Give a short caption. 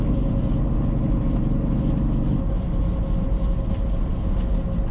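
Semi truck's diesel engine running, heard from inside the cab as a steady low drone.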